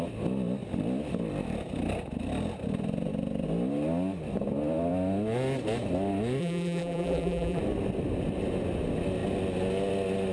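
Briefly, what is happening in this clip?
Gas Gas EC enduro motorcycle engine under way off-road, its pitch climbing and dropping again and again as the rider opens and closes the throttle through the gears.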